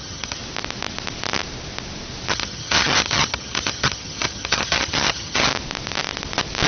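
Static crackle from an analog FPV video link's audio channel with no microphone fitted: irregular sharp pops and short bursts of hiss, with the loudest clusters about three and six and a half seconds in.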